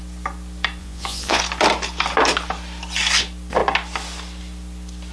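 Soft rubbing and light knocks as a test light's rubber-jacketed cable is handled and moved about on a workbench, with a faint steady hum underneath.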